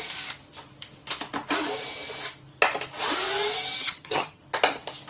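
Makita cordless drill/driver backing out the dash panel screws, running in short bursts about every second and a half. Each burst spins up in pitch, with clicks and knocks in the gaps between.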